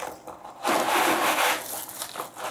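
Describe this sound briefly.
Cardboard keyboard box being opened and a plastic-wrapped keyboard slid out of it: small clicks and rustles of the flap.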